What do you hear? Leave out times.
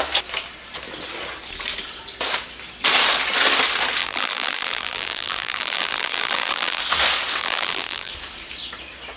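Plastic bread bags and grocery packaging rustling and crinkling as they are lifted and moved, with knocks of containers and bottles being picked up and set down on a tiled countertop. The rustling comes in bursts, and one sharper knock stands out late on.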